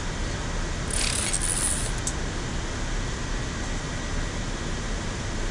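Steady rushing airflow and air-conditioning noise on a Boeing 787-9 flight deck in flight, with a brief brighter hiss about a second in.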